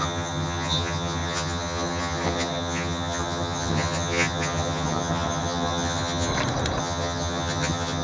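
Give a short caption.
Cats eating from plastic trays: scattered small clicks of chewing and crunching on food, over a steady outdoor background hiss with a few faint high steady tones.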